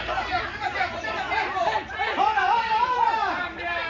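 Several voices talking and calling out over one another around a football pitch, an indistinct chatter with no single clear speaker.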